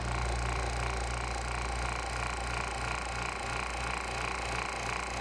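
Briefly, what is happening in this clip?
Electric rotary vane vacuum pump switching on and running steadily with a fast, even mechanical rattle over a low hum, pumping the air out of a bell jar.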